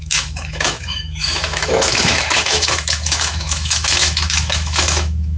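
Foil Yu-Gi-Oh booster pack wrapper being handled and torn open: two sharp clicks in the first second, then a dense run of crinkling and crackling for about three seconds.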